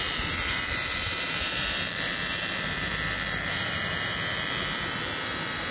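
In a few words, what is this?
electric toothbrush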